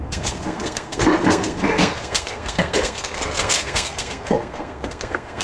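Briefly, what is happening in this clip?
Paper towels rustling and aluminium foil crinkling as pork belly is patted dry by hand, in a continuous run of irregular crackles.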